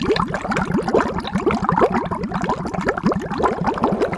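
Water bubbling: a dense run of quick blips, each rising in pitch.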